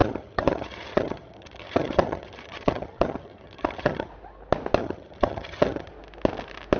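Fireworks display: aerial shells bursting in an irregular run of sharp bangs, about two or three a second.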